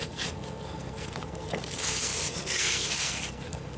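Dry leaf and twig debris rustling and scraping as a hand digs around the wiper linkage in the cowl, loudest about two to three and a half seconds in, over a steady low hum.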